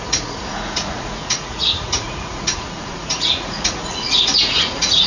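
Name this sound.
bird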